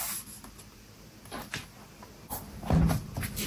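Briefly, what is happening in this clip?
Pages of a hardback picture book being turned and handled.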